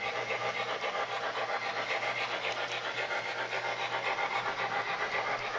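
Proto-Sound 3.0 decoder of an MTH HO scale PRR 2-8-2 USRA Light Mikado steam locomotive running under way. Rapid, even steam exhaust chuffs, about five a second, play from its speaker over a steady low hum.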